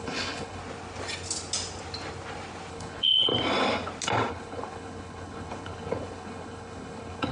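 Small kitchen handling noises at the worktop: a few soft clicks and taps, then a brief high squeak with about a second of rustling a little over three seconds in, and a sharp click just after it.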